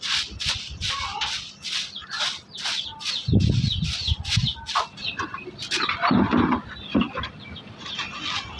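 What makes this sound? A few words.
broom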